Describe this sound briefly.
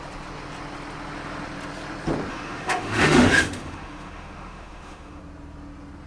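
Tractor engine idling steadily.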